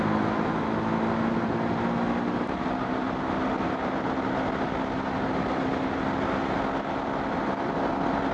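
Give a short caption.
Honda X-Blade's single-cylinder engine running under way.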